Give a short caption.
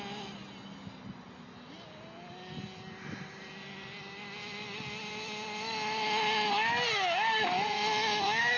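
Small combustion engine of a radio-controlled car running at speed, its pitch wobbling quickly up and down with the throttle.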